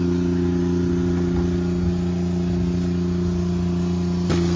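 An engine running steadily at a constant speed, with a brief click near the end.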